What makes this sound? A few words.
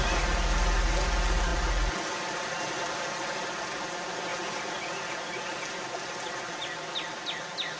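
outdoor ambience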